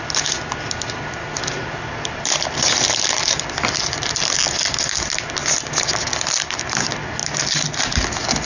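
Foil wrapper of a 2012 Panini Playbook football card pack being torn open and crinkled by hand, with a dense run of sharp, irregular crackles starting about two and a half seconds in.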